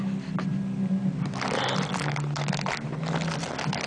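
Hands handling a Beyblade's crinkly plastic packaging: one sharp click early, then a run of rustles and clicks in the second half, over a low steady hum.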